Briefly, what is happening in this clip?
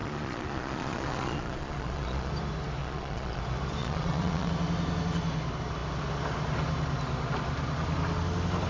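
Heavy diesel engine of earthmoving machinery running under load.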